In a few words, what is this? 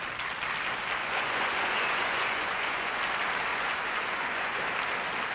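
applause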